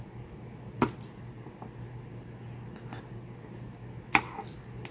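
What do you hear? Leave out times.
Felo tack claw prying thumbtacks and small tacks out of a wooden board: scattered sharp clicks and light taps as each tack pops free, over a faint steady hum.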